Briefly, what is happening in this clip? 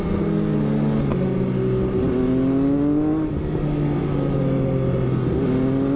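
Sport motorcycle engine heard from the rider's seat, pulling up through the revs and dropping in pitch sharply several times as it upshifts, with wind rushing over the rider.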